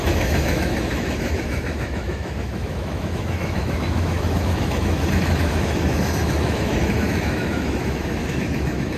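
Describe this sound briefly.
Freight cars of a mostly empty mixed manifest train rolling past: steady wheel-on-rail noise that swells and eases a little.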